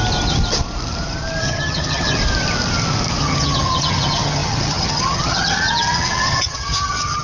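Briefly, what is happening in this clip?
Fire engine sirens wailing, several overlapping sweeps rising and falling in pitch, over a steady low rumble.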